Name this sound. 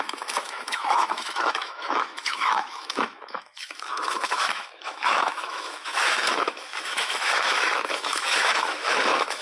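ice chewing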